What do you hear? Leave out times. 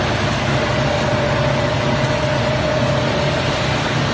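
Tea winnowing machine running: its blower fan makes an even rushing noise with a constant mid-pitched tone, unchanging throughout.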